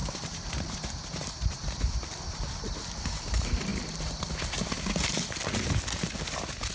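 Hooves of several young Morgan horses cantering on grass, a run of irregular dull thuds.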